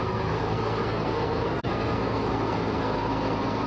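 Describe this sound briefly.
Massey Ferguson 260 Turbo tractor's diesel engine running steadily at about 1800 rpm. A working grain thresher's run is mixed in with it.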